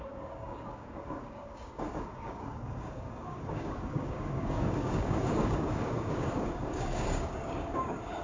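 Osaka Metro Series 23 subway car, refurbished with a Hitachi IGBT inverter, running underground as heard inside the car. It is a steady rumble of wheels on rail with a whine from the motors and rail-joint clacks. The run grows louder past the middle, and a high whine comes in near the end.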